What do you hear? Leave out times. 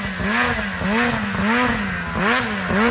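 Ski-Doo 600 RS race sled's two-stroke engine revving up and down as the sled is ridden, the pitch wavering with the throttle.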